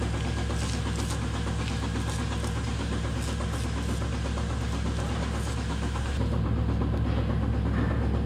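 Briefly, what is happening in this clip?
Steady mechanical hum of milking-parlour equipment, the milking system's vacuum pump and machinery, running throughout. The hum changes level in steps several times.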